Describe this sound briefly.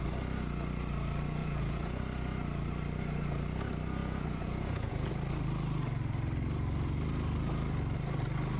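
Motorcycle engine running steadily as the bike is ridden, its note rising and falling slightly with the throttle.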